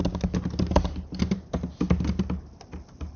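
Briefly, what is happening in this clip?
Typing on a computer keyboard: quick runs of keystroke clicks with short pauses between them, as a line of code is entered.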